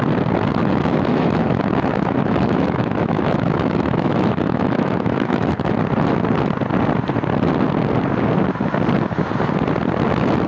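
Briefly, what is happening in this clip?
Steady rush of wind over the microphone of a camera on a moving bicycle.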